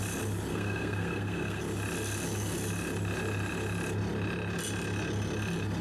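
Wood lathe running steadily with its motor hum throbbing about three times a second, a turned wooden spindle spinning in it.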